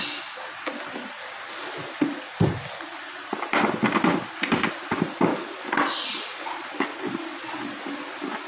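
Sharp plastic clicks and knocks as hands fit an old electric fan's plastic switch housing onto its stand tube, thickest in a cluster through the middle.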